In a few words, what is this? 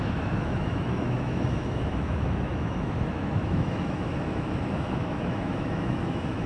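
jet airliner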